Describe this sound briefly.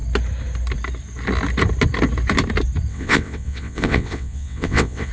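Plastic and chrome console trim clicking and rattling as the shifter bezel of a Jeep Commander center console is worked into place by hand: a string of sharp clicks and snaps.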